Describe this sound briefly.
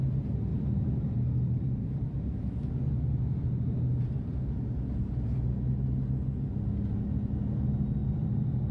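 MAN A23 Lion's City G articulated city bus's six-cylinder diesel engine idling steadily at a stop, with a few faint clicks.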